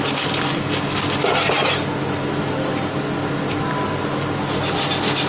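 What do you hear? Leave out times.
Kitchen knife sawing through a nori-wrapped sushi roll on a wooden cutting board.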